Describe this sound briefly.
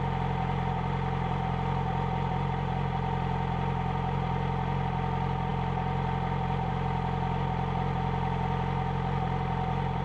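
Sport motorcycle engine idling steadily, heard close up from a mirror-mounted camera.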